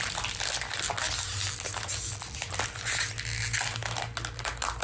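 Foil wrapper of a Pokémon Fusion Strike booster pack crinkling and tearing as it is opened by hand: a dense, irregular run of crackles.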